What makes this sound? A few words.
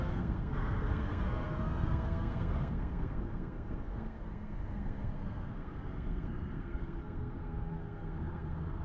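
motorcycle engine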